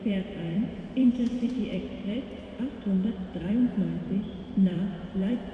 hamburg dammtor, track - ICE train arriving, station ambiance
hamburg dammtor station, train to berlin arriving at track 4
Hamburg, Germany, 21 August, 19:00